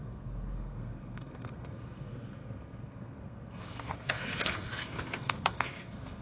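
A folded paper instruction sheet being opened out by hand: paper rustling and crinkling with sharp crackles, starting about four seconds in and lasting around two seconds, over a faint low hum.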